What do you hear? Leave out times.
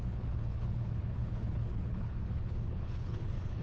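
Loaded crane truck driving, heard from inside the cab: its engine and road noise make a steady low drone.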